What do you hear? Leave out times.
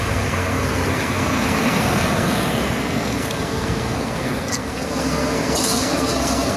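Iveco crane truck's diesel engine running steadily.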